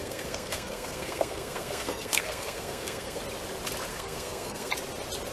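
Water running and trickling steadily, with a few faint clicks.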